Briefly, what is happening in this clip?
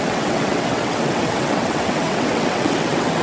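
Shallow, fast-flowing river rushing over rocks.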